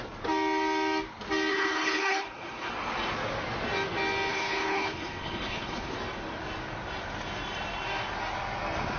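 Semi-truck horns blowing as trucks in a convoy pass close by: three blasts of about a second each, two back to back near the start and a third about three and a half seconds in. A steady noise of big-truck engines and tyres going by follows.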